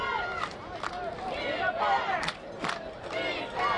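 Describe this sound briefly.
Football crowd and sideline voices shouting, calling and cheering.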